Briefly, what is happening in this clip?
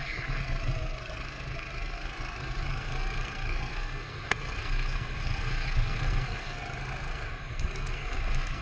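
Go-kart engine running at racing speed, its pitch repeatedly falling and rising again, over a constant low rumble.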